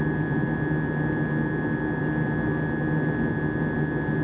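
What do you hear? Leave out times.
Airbus A320-232 cabin noise in flight: a steady rush of airflow with a constant hum of steady tones from its IAE V2500 engines.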